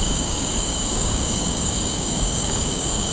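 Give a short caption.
Chorus of forest insects: a steady, high-pitched drone at several pitches at once, unbroken throughout.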